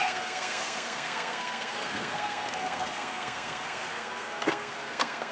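Steady mechanical hum, with two sharp clicks about four and a half seconds in as the pickup's door handle is pulled and the door latch releases.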